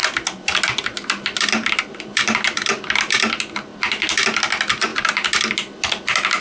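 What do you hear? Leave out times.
Continuous fast typing on a GK61 mechanical keyboard with Gateron optical switches: a dense clatter of key presses.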